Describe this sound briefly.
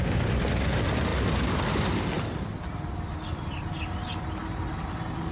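A motor vehicle passing close by.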